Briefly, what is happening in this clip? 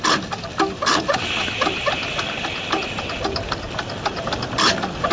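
7¼ in gauge miniature live-steam locomotive running under steam on its stand, with fast light mechanical ticking from the motion and a soft steam hiss. Four sharp louder knocks stand out.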